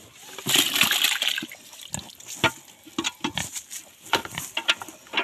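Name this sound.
pouring feed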